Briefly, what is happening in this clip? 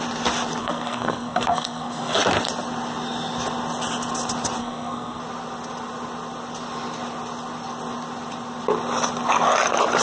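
Scattered handling noises: short clicks and crackly rustles in a few bursts.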